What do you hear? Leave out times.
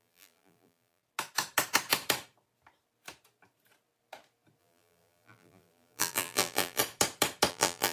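Hand tool working at a tiled countertop.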